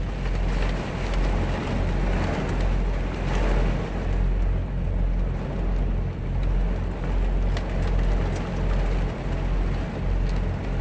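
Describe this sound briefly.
A semi-truck's diesel engine idling, a steady low hum heard inside the cab, with rain falling on the cab and windshield.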